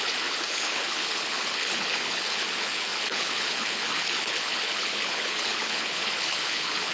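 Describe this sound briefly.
Steady rushing of a mountain stream.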